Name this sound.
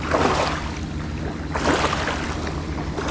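waves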